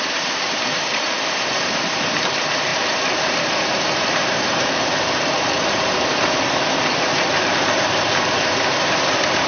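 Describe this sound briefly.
An engine idling steadily.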